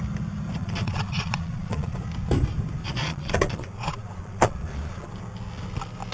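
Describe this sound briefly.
Case IH Magnum 305 tractor's diesel engine running with a steady low hum, under a string of knocks and clatters as someone climbs the steps into the cab and handles the rail and door.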